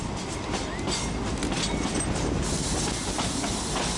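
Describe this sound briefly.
Darjeeling Himalayan Railway narrow-gauge train running, heard from aboard: a steady rumble with the wheels clicking and clacking over the rails.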